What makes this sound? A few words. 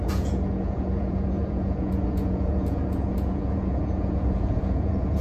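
bus engine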